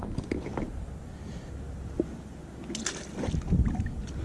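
Wind rumbling on the microphone, with scattered footsteps and light knocks on the lake ice. A couple of sharper clicks come about three seconds in and near the end.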